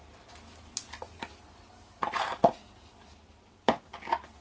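Cast lead fishing weights knocking and clinking together as they are picked up off a tray and put into a cardboard box: a handful of separate sharp knocks, a small cluster about halfway and the loudest pair near the end.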